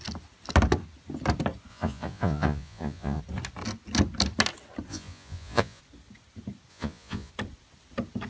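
Idle air control valve being taken apart with a screwdriver on a plastic lid: a string of irregular clicks, taps and knocks of the tool, screws and metal valve body, thicker in the first half and more spaced out later.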